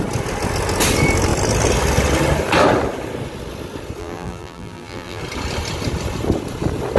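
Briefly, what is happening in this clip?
Dump truck's diesel engine running as the raised bed tips its load of soil out and the truck pulls forward.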